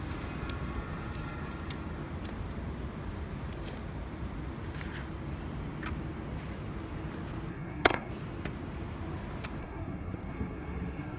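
Metal poles and plastic corner joints of a folding camping table clicking as it is put together: a few light clicks and one sharper knock about seven and a half seconds in, over a steady low background rumble.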